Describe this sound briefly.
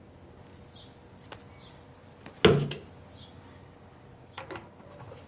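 Metal clinks and knocks from a steel bearing being handled and slid onto a transmission's splined input shaft against the case.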